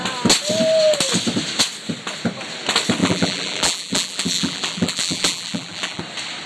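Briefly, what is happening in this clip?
Rapid rifle fire heard from downrange in the target pits.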